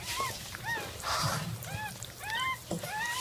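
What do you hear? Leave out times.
Newborn Jack Russell terrier puppies squeaking.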